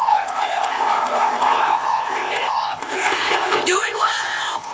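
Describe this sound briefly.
Spectators shouting and cheering, many voices overlapping.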